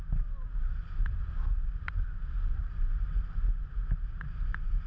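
Wind buffeting the microphone and water rushing under a towed inflatable tube as it skims across a motorboat's wake: a steady heavy rumble with a hiss on top and a few sharp ticks.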